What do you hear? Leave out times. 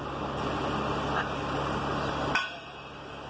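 A steady engine hum, with several stretches where it drops away and small metal clinks and knocks are heard from pins, hook and sheave-block hardware being handled.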